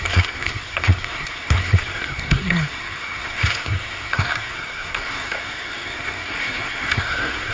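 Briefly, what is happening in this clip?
Whitewater creek rapids rushing steadily, heard from a kayaker's helmet camera, with clusters of low thumps and a few sharp knocks as the plastic kayak and paddle bump over shallow rock.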